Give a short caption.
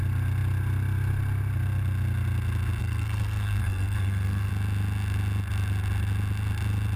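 KTM 990 SMR's V-twin engine running steadily under the rider at a cruising pace, loud and close to the camera, with little change in pitch.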